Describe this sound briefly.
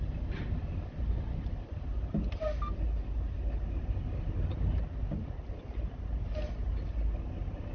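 A few light clicks in the cab.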